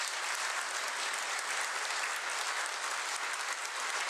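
Audience applauding, steady sustained clapping from a large seated crowd.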